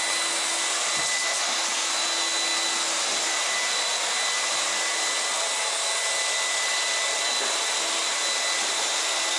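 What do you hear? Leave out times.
Steady, loud whirring hiss of a small electric motor blowing air, with a high whine over it.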